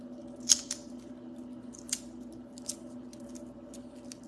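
A few scattered light clicks and taps, the sharpest about two thirds of a second in, over a steady low hum.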